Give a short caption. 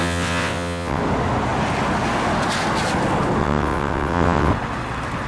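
Cars driving past on a street: a steady wash of tyre and engine noise, with wind on the microphone.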